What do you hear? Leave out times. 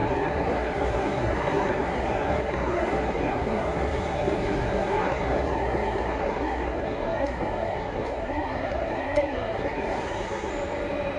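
SMRT C830 metro train running between stations, heard from inside the carriage: a steady rumble of wheels on rail with a fainter whine that rises and falls in pitch.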